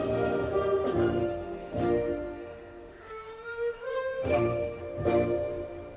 Cavalhadas - Festa Popular
festa Cavalhadas em Goiás